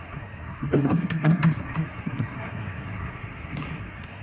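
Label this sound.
plastic pipe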